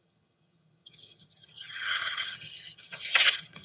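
Paper rustling as a picture book's page is handled and turned, swelling about halfway through, with a few sharper crinkles near the end.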